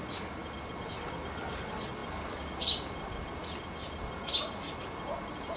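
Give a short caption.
House sparrows chirping in short, scattered notes, with two louder, sharper chirps in the latter part.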